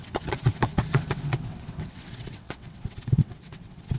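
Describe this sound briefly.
Hands patting and pressing pizza dough flat on a floured countertop: soft irregular slaps and taps, coming in denser flurries a few times, with scattered light knocks and clicks.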